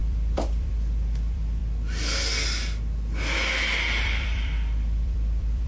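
A person's deep breath in, then a longer, louder breath out that empties the lungs before the breath is held for nauli kriya, the yogic abdominal churning. A short click comes about half a second in.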